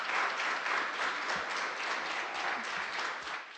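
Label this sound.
applause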